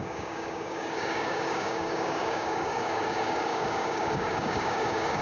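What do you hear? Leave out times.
Electric blower fan forcing air into a small blast furnace while it is tapped: a steady roar with a constant hum.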